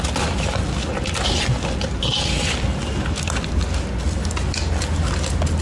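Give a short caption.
Small wet crackles and clicks from a thick baking soda and cleaning-liquid paste being worked by hand.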